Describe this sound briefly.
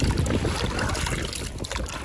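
Wind buffeting the microphone: a loud, gusty low rumble that rises and falls.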